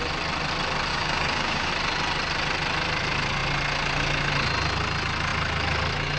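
Tractor diesel engine just after starting: it surges unevenly for a moment, then settles into a steady, loud run.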